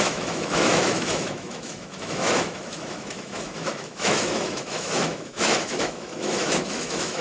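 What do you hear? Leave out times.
Plastic tarpaulin crinkling and rustling as sheep feed is mixed by hand on it.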